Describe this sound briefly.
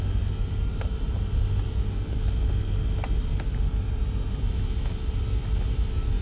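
Steady low rumble and hiss of running HVAC equipment, with scattered small clicks and taps from handling the valve actuator.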